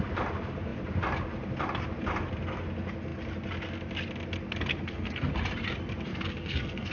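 Steel wheeled concrete trolley rattling and clanking irregularly as it is pushed over steel rebar mesh, over a steady engine drone.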